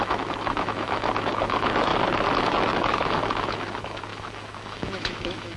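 Battle din on an old film soundtrack: a dense crackle of many small sharp cracks that swells to its loudest a couple of seconds in, then fades away.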